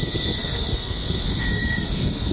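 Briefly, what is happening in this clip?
Pedal surrey rolling along a paved road, a dense low rumble of wind and wheel noise on the camera microphone.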